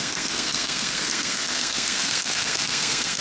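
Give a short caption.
N-gauge model electric train, a 12-car Keikyu 2100 series set, running on TOMIX superelevated track: a steady rushing rattle of wheels on the rails, with quick clicks over the rail joints.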